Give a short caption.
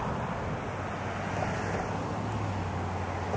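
ALCO S4 diesel locomotive running with a steady low engine drone, mixed with wind rumbling on the microphone.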